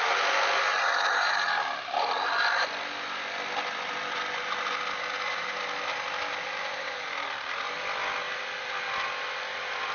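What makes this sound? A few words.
jigsaw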